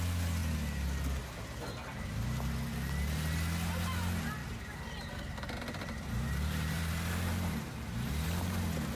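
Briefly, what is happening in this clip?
Jeep Wrangler engine crawling up a rocky ledge at low revs.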